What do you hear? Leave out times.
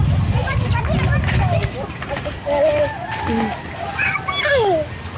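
Outdoor walking ambience.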